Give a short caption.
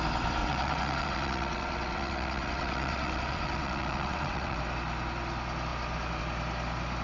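John Deere 4955 tractor's six-cylinder turbo diesel idling steadily.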